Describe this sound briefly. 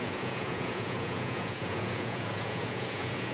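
Komatsu PC210 hydraulic excavator working alongside other site machinery: a steady, loud mechanical rumble.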